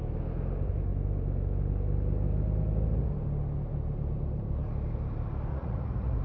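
Steady low engine drone of slow-moving traffic heard from a motorcycle: the rider's Yamaha FZ1N inline-four ticking over at low speed, with a fire truck's engine running alongside.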